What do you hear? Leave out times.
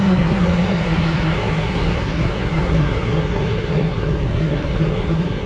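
John Deere 8530 tractor's six-cylinder diesel engine running steadily as it pulls an implement across a plowed field.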